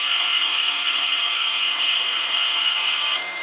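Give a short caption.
Valve refacing machine running, its grinding stone cutting the face of a spinning engine valve: a steady grinding with whining tones and a faint regular pulse, which is taken as the sign of a very slightly bent valve stem.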